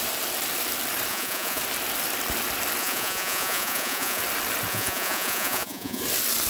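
Chicken strips sizzling and bubbling in a hot pan over high heat, cooking in the juices they have released with no water added: a steady hiss, broken briefly near the end.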